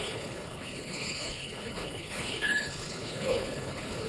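Electric 2WD modified-class RC buggies racing on an indoor dirt track: a high-pitched electric motor whine that rises and falls with the throttle. There is a brief beep a little past the middle.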